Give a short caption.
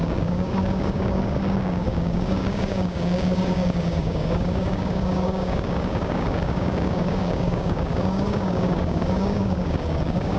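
Blade 350QX quadcopter's four brushless motors and propellers droning steadily close to the onboard camera in flight. The pitch wavers up and down as the motors adjust.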